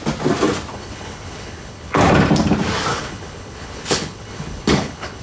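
A Husqvarna 350 chainsaw set down on a wooden workbench with one loud thump about one and a half seconds in, followed by a few lighter knocks as it is shifted into place.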